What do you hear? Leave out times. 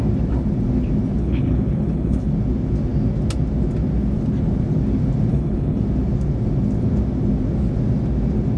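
Steady in-flight cabin drone of a Boeing 787-9 heard from a window seat beside the engine: a deep, even rumble of GEnx-1B engine and airflow noise.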